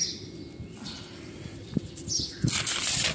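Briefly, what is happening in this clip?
Rustling and handling noise.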